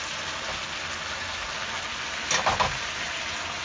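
Steady hiss of stew sizzling in a pan on a portable stove, with a brief louder noise about two and a half seconds in.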